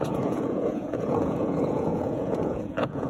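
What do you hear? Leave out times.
Skateboard wheels rolling over asphalt: a steady, rough rumble that keeps going.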